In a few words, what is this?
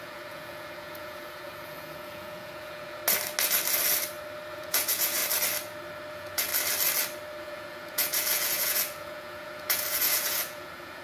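welding arc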